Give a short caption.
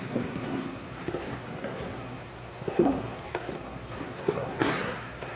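Scattered thumps, creaks and rustles of pianists settling at a grand piano before playing: the piano bench being adjusted.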